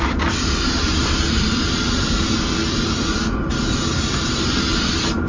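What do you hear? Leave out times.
Aerosol can of spray adhesive hissing as glue is sprayed onto the edge of an EVA foam tile, in several long bursts with brief pauses between them.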